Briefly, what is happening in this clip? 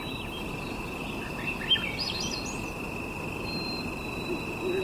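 Birds calling: scattered short chirps and trills.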